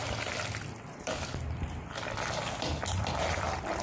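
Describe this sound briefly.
A spatula stirring mayonnaise-dressed macaroni salad in a stainless steel pot, a continuous wet squelching.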